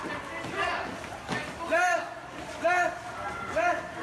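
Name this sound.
marching cadets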